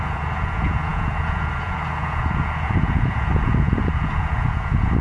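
Distant New Holland T5060 tractor's diesel engine running steadily under load while pulling a Lemken cultivator, with an irregular low rumble over it that swells and fades around the middle.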